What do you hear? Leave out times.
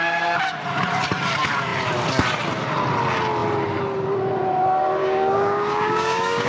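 A high-revving racing car engine.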